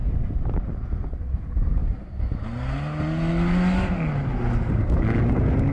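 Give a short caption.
Volvo 360 rallycross car's engine revved hard through a loose gravel corner, its pitch climbing and dropping with throttle and gear changes over a rush of gravel and tyre noise.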